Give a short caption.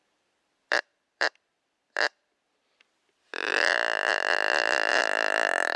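Deer grunt call blown close to the microphone: a series of short, burp-like grunts.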